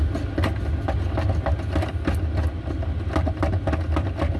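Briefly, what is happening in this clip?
A screw being driven by hand into the wooden cabinet frame.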